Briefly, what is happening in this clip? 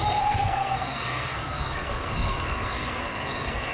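Crickets chirping steadily in regular pulses.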